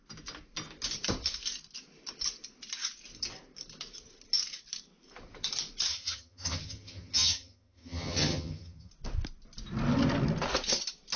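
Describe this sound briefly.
Kitchen clatter of cutlery, dishes and a pot lid being handled and set down, some into a dishwasher rack: irregular clinks and knocks with a few longer scraping, rattling stretches.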